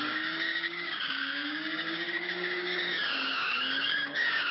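Nissan Skyline GT-R drifting through a bend: its tyres squeal with a wavering pitch while the engine revs rise and fall in repeated swells. The sound cuts off suddenly near the end.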